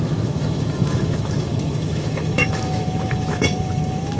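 Metal tent-frame poles knocking as they are handled: three sharp clanks in the second half, over a steady hiss.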